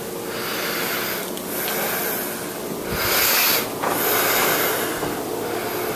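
A person breathing heavily: slow, noisy breaths in and out, one much louder than the rest about halfway through, over a faint steady hum.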